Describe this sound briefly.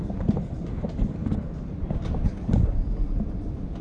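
Inclined moving walkway running.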